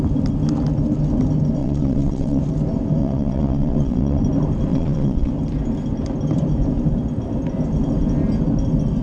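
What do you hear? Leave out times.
Cyclocross bike ridden at speed, with rushing wind on the bike-mounted camera's microphone and the bike rattling over rough grass trail.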